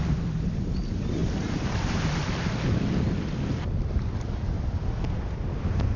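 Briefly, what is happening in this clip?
Wind buffeting the microphone over the steady wash of surf breaking on an offshore reef, with a heavy rumble throughout.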